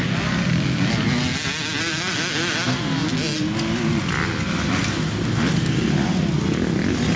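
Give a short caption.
Dirt bike engines revving up and down as the bikes accelerate out of turns on a dirt track. The pitch climbs and drops repeatedly.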